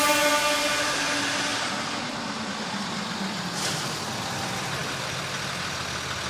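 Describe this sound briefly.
A Range Rover Sport SUV driving up and pulling to a stop.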